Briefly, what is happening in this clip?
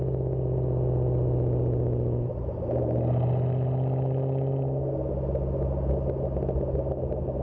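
Exhaust of a 2008 Ford Mustang GT's V8 through GT500KR/FR500S mufflers, heard at the tailpipe while driving.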